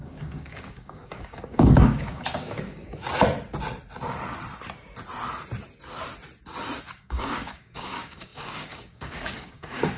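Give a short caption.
Plastic toy shovel digging and cutting into kinetic sand in a plastic tray.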